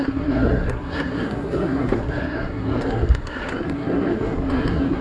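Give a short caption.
Mountain bike ridden over dirt singletrack: tyres rolling on the trail with a steady hum, the bike rattling and thudding irregularly over bumps, and wind buffeting the microphone.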